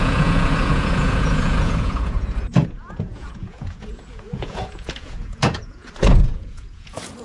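Land Rover Defender 110 engine running for about three seconds, then falling quiet. A door clicks open, a few knocks follow, and a door is slammed shut near the end, which is the loudest sound.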